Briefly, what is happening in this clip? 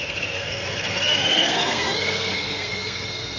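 Radio-controlled monster truck's electric motor whining.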